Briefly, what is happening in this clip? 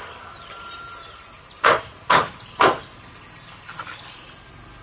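A machete chopping at wood, about ten sharp strikes.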